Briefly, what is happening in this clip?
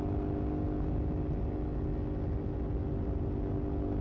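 Sport motorcycle engine running at a steady cruise, its note holding an even pitch over a rush of wind and road noise.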